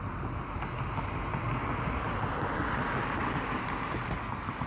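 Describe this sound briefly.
Diesel locomotive of a Norfolk Southern local freight train approaching.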